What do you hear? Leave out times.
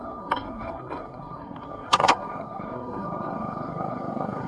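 Street noise while moving along a sidewalk.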